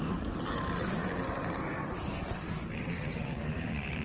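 Racing ATV (quad) engine running hard, its revs swinging up and down under throttle.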